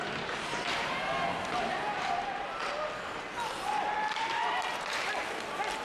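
Ice hockey rink ambience during play: a steady wash of crowd noise with distant voices calling out across the arena, and a few sharp clacks of sticks and puck on the ice.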